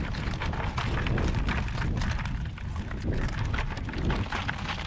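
Many quick clicks and rattles of blue crabs' shells and claws scraping against a wire-mesh crab trap as it is shaken out over a bucket, under a steady low rumble of wind on the microphone.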